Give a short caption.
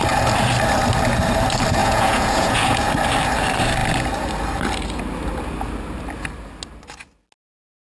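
Mountain bike rattling over a rough dirt trail on a descent, with sharp knocks as it hits bumps.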